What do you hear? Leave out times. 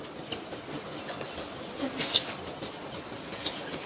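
Dry leaf litter crackling and rustling as a mother macaque and her newborn move about on it: scattered short, sharp crackles over a faint steady hiss.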